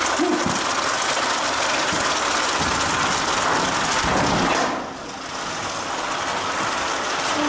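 Red-hot 4140 steel anvil block boiling in a tub of super quench (brine with dish soap and Jet Dry), a steady bubbling and steaming hiss that shows the block is still very hot. A few louder knocks and scrapes come about three and a half to four and a half seconds in.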